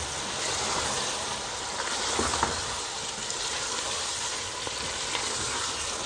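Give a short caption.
Chicken and onion-tomato masala sizzling as it fries on high heat in an aluminium pot, stirred with a spoon in slow strokes.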